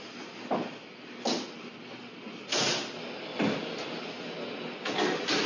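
Wall oven door opened and a metal baking pan slid into the oven: a series of clunks and knocks, the loudest about two and a half seconds in, with a quick cluster of them near the end.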